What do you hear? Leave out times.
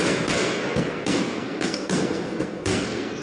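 Fireworks bursting: a string of sharp bangs.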